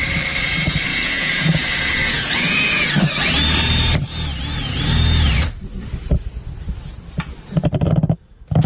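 Cordless drill boring a pilot hole up through the truck's ceiling. Its motor whine climbs in pitch about three and a half seconds in and dips several times as the bit bites, then goes quieter and stop-start near the end.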